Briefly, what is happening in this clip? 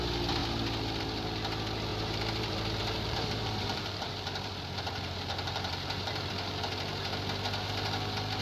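New Holland Ghazi tractor's diesel engine running steadily under heavy load as it drives a wheat thresher through a belt, together with the thresher's whirring drum and fan.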